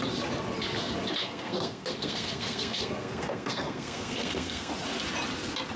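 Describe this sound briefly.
Wok cooking over a strong burner: food sizzling in a hot wok under a steady rushing noise, with irregular sharp clanks of a metal ladle striking the wok.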